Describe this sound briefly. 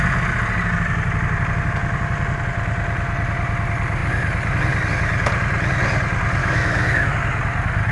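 Triumph Street Twin's 900 cc parallel-twin engine idling steadily.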